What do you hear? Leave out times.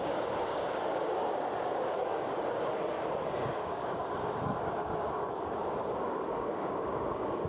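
Freight train of tank wagons passing close at speed: a steady rumble and clatter of wagon wheels over the rails.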